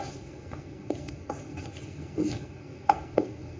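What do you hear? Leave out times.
A metal spoon stirring dry flour in a stainless steel bowl, with irregular clinks and scrapes of the spoon against the bowl and a few louder knocks.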